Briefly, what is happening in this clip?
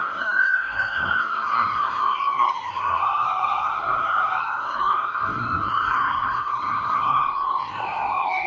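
Several emergency-vehicle sirens on passing fire trucks and ambulances sounding at once, overlapping: slow rising-and-falling wails layered with fast repeated yelps.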